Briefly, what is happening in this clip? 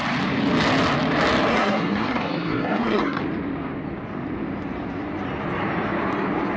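Avro Vulcan bomber's four Rolls-Royce Olympus turbojets roaring as it flies a display pass overhead.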